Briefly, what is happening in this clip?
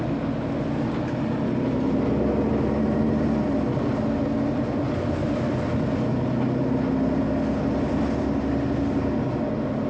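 Mercedes-Benz Citaro bus's rear-mounted OM 457 hLA diesel engine, a 12-litre straight-six, idling with the bus standing still.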